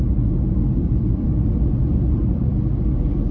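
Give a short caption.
Steady low rumble of a car driving along a country road, heard from inside the cabin: engine and tyre noise.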